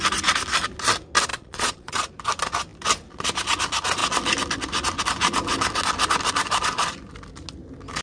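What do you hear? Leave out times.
Sanding sponge rubbed by hand over a rusty, peeling metal plant stand: quick back-and-forth rasping strokes in spells.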